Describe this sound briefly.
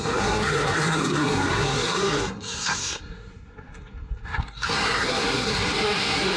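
DeWalt cordless hammer drill on hammer setting, drilling into the concrete block base in two runs.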